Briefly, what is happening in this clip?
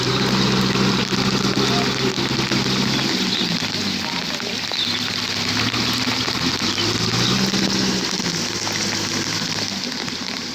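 A tractor engine labouring and revving up and down as it drags a trailer through a flooded paddy, over a crackling hiss of rain.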